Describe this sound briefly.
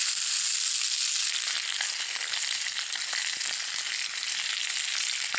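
Lamb chop and hedgehog mushroom pieces frying in a cast iron pan over a campfire.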